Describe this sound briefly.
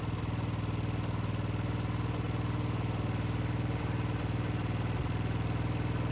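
Royal Enfield Bullet 350's single-cylinder four-stroke engine idling steadily while its carburettor adjusting screw is turned out in small steps.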